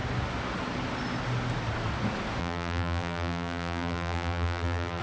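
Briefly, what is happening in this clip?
Volkswagen Jetta GLI's engine idling steadily.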